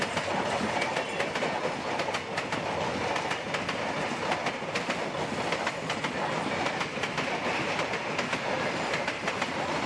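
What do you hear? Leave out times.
Unpowered Alstom X'Trapolis Mega electric commuter sets being hauled past, their steel wheels rolling on the rails with many quick clicks. The sound is steady and loud.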